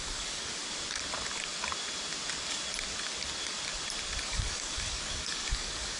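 Steady outdoor hiss with a few faint short ticks and some low bumps.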